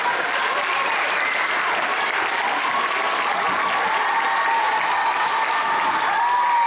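A large crowd applauding, steady dense clapping that holds at the same level throughout.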